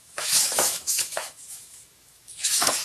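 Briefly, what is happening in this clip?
Paper pages of a paperback coloring book turned by hand, one after another, each turn a brief swishing rustle, several in a row with short quiet gaps between.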